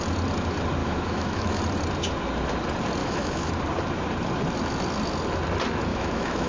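Boat engine running slowly for trolling, a steady low rumble, with a single sharp click about five and a half seconds in.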